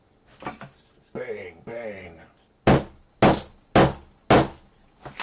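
Hammer blows setting a rivet in a leather sheath on a metal anvil: four sharp, ringing strikes about half a second apart, then a fifth slightly lighter one a little later.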